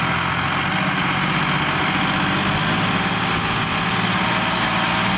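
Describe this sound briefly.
Erie Bucyrus backhoe's three-cylinder diesel engine running steadily at idle.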